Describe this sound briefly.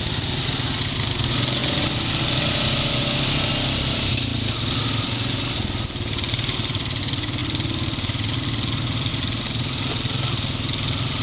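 Honda Rancher 420 ATV's single-cylinder four-stroke engine running steadily as the quad is ridden along a muddy trail.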